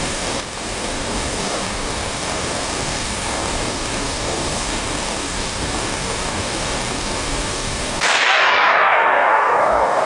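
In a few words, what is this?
shotgun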